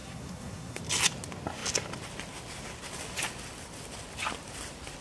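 Wood campfire burning with a low steady rumble and several short dry crackles; the loudest crackle comes about a second in.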